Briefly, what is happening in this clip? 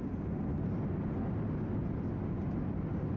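Steady cabin roar inside an Airbus A380 descending to land.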